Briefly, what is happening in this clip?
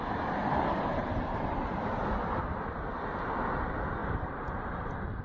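Road traffic going by.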